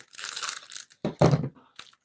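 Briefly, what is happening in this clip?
Plastic packaging crinkling and rustling in irregular bursts as small lure bags are handled.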